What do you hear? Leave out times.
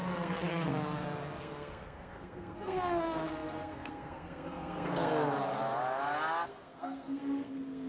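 Ferrari Testarossa's flat-twelve engine revving up and down repeatedly as the car is driven hard.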